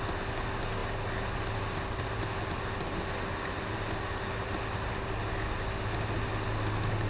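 Room tone: a steady low electrical hum and hiss from the recording chain, with faint scattered ticks.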